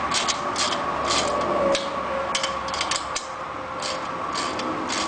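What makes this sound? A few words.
ratchet wrench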